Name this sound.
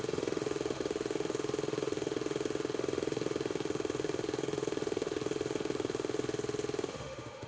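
motorcycle engine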